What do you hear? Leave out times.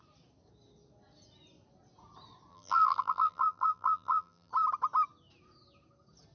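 Male zebra dove (perkutut) singing a clear, crisp decoy call: repeated short bursts of rapid staccato cooing notes, some phrases single and some run together.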